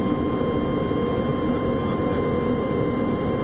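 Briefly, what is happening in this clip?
Cockpit noise of the Antonov An-225 Mriya in flight: a steady rush of airflow and its six D-18T turbofan engines, with thin, steady whining tones above it.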